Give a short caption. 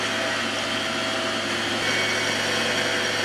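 MX-180D 600 W mini metal lathe running steadily with its motor and gear whine while a drill bit in the tailstock chuck is hand-fed into the spinning workpiece.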